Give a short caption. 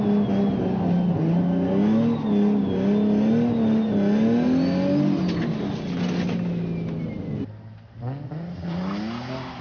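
Nissan 350Z's 3.5-litre V6 with a loud exhaust, revving up and falling back again and again as the car is slid around, heard from inside the cabin.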